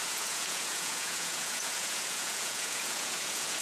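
Steady rain falling and splashing on wooden deck boards, an even hiss.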